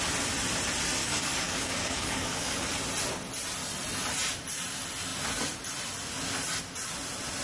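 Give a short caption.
Metal laser cutter cutting 2 mm aluminium sheet.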